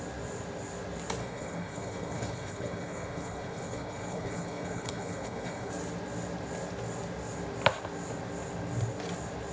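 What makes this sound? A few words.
ice cream machine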